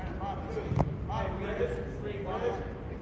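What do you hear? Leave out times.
Indistinct voices in a gymnasium.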